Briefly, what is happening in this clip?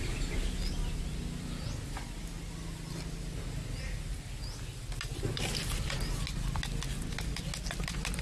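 A metal spoon beating eggs in a porcelain bowl.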